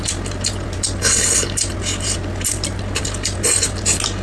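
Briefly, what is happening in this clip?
Eating sounds: chopsticks clicking and scraping against a plate, with wet mouth noises, as many short irregular clicks over a steady low hum.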